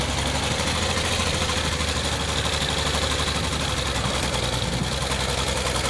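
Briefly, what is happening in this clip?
1926 Buick fire truck's six-cylinder engine running at low speed while the truck is driven slowly, its note shifting slightly a few times as the throttle changes.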